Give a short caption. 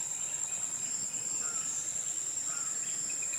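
A steady, high-pitched insect drone of crickets or cicadas.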